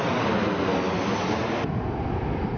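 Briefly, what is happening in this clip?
Boeing 737 jet engines passing low overhead on landing approach. The whine and rush build to a loud peak, sweep down and back up in pitch as the plane goes over.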